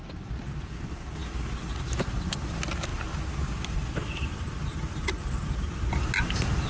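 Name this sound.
hand tools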